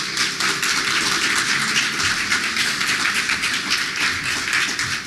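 Congregation applauding after a hymn, many hands clapping at once, fading near the end.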